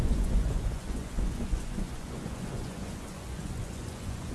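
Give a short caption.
Steady rain with rolls of thunder.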